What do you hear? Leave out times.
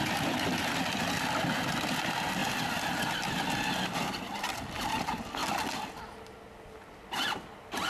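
Children's electric ride-on buggy driving over a gravel lane: a steady whine from its electric motors and gearboxes mixed with the plastic wheels crunching on gravel.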